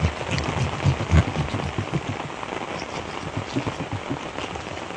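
Heavy rain falling on an umbrella overhead and the surfaces around it: a steady hiss dense with small drop ticks and scattered low thuds.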